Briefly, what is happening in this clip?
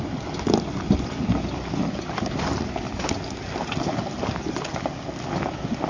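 Toyota Land Cruiser running at low speed down a loose gravel slope.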